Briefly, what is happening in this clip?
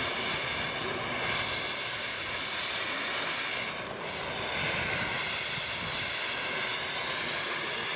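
Nico Silver Fan ground firework fountain burning.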